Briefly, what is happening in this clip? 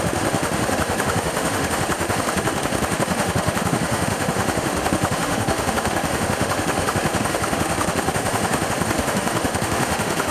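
Helicopter heard from inside the cabin in steady flight: a constant rush of rotor and engine noise made of rapid, even beats, with a thin steady whine over it.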